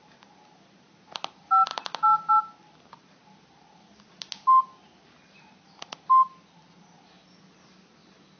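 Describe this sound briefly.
Keypad mobile phone being operated.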